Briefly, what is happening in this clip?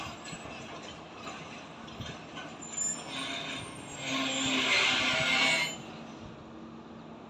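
Passenger coaches rolling past on the track, the wheels knocking and clicking over rail joints.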